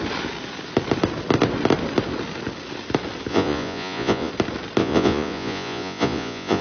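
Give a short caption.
Fireworks display.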